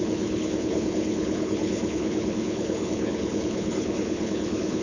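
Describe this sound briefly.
A 1988 Emglo twin-head electric air compressor runs steadily under load with a rapid piston beat. Its pump is still charging the tank toward its cut-out pressure of about 120 psi.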